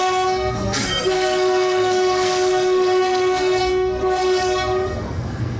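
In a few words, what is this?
train horn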